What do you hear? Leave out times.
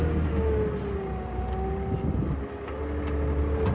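Weidemann compact wheel loader running, heard from inside its cab.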